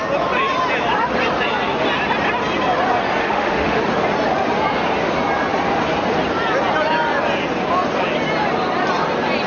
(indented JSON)
{
  "title": "Dumbo, Brooklyn, NY, USA - Come Out and Play-Night Games 2014",
  "date": "2014-07-18 21:10:00",
  "description": "recorded in Dumbo, literally Down Under the Manhattan Bridge Overpass, at Come Out and Play's 2014 Night Games. This was the assembly place for most of the games. Also, cars and occasional subway train pass overhead.",
  "latitude": "40.70",
  "longitude": "-73.99",
  "altitude": "23",
  "timezone": "America/New_York"
}